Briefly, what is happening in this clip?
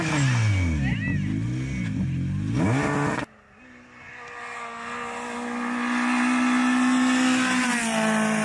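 Rally car engines revving hard as the cars take corners and pass, in three clips cut one after another. The engine pitch climbs and drops sharply with each gear change.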